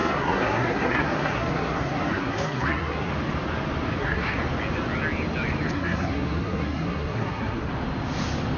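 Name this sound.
vehicle engine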